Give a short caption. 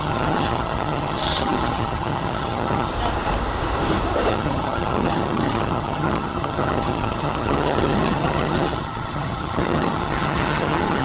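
E233-series electric train heard from inside as it pulls out of a station and picks up speed, with steady running noise and wheels clacking over rail joints.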